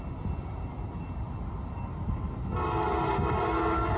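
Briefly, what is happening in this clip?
Train horn.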